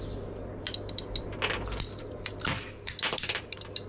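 Scattered sharp clicks and taps of plastic push-fit plumbing fittings, pipe and a plastic pipe cutter being handled and set down on a glass tabletop. The loudest clicks come about two seconds and about two and three-quarter seconds in.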